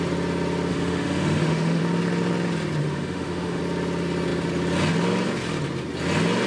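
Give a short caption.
Built Ford 460 big-block V8 in a 1979 F250, running through a straight pipe with the muffler off.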